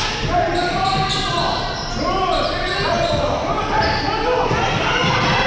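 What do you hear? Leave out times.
Basketball game in a gym: a ball bouncing on the hardwood court amid continuous spectator and player chatter, echoing in the large hall.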